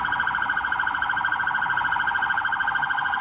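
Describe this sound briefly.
Police car siren on an unmarked Skoda Octavia responding to an emergency, sounding a fast, rapidly warbling tone.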